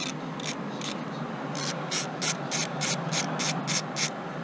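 Socket ratchet wrench clicking as it is worked on a spark plug: short clicks about three a second, with a brief pause about a second in.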